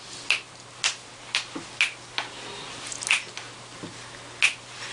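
A string of sharp finger snaps, about two a second at first, then further apart.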